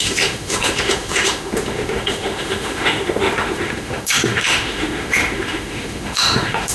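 Close-miked chewing of soft seafood meat dipped in Alfredo sauce: faint wet mouth clicks and lip smacks, with a few sharper smacks in the second half.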